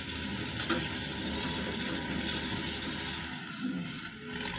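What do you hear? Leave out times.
Wheel loader's diesel engine working under load as it drags a heavy steel pile on a line.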